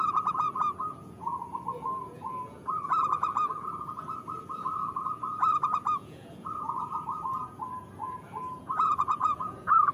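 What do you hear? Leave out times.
Zebra dove (perkutut) singing almost without pause.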